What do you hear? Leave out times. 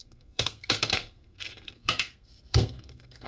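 Clear adhesive tape and plastic wrap being peeled and ripped off the shrink-wrapped sub-packs of a battery pack: a series of sharp tearing rips in several spells, with crinkling of the plastic in between.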